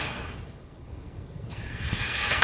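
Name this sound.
RC car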